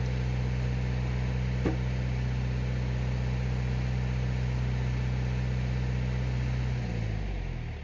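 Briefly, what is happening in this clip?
John Deere tractor engine running steadily, driving a hydraulic log splitter through its closed-center hydraulics.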